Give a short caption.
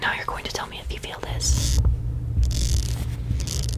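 Soft whispering close to the microphone, in short scattered phrases.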